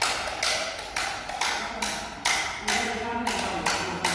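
Sharp taps in a steady rhythm, about two a second, each ringing briefly, with a voice talking faintly underneath.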